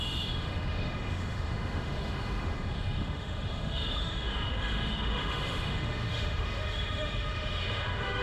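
Busy city street traffic: a steady low rumble of engines from passing and idling buses, cars and motorbikes, with a high, steady tone joining in about halfway through.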